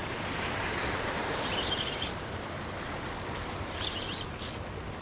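Steady rush of wind on the microphone over sea water washing against a seawall. About one and a half and three and a half seconds in come short high-pitched bursts, each followed by a faint click.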